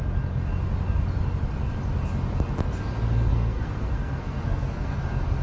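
Steady low rumble of distant city traffic, swelling briefly a little past the middle, with two sharp clicks just before halfway.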